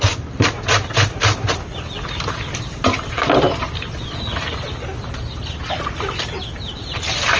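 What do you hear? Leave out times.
A pig's head being scraped clean in a steel basin.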